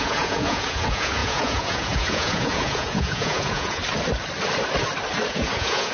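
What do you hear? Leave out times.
River water splashing and churning close to the microphone as someone swims against the current, with many quick splashes and gurgles throughout.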